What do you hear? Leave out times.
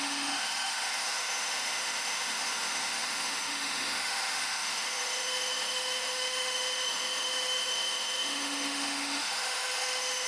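CNC milling machine's spindle running steadily while a small ball-end mill contours a dome in 6061 aluminum: a constant high whine over a cutting hiss. Brief low tones come and go a few times.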